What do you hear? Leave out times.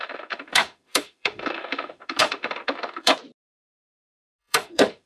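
Small magnetic balls snapping onto a block of magnetic balls with sharp clicks, with a light clattering rattle of balls against each other between the snaps.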